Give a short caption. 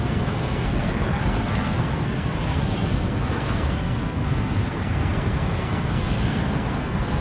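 Steady rush of turbulent water pouring out below a dam spillway, heavy in the low end, with wind rumbling on the microphone.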